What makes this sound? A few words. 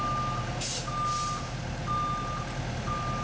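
backup alarm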